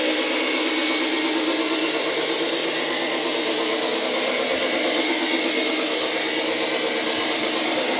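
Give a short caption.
Remote-control General Lee toy car doing a burnout: its drive whirring and wheels spinning against the tiles with a steady hiss.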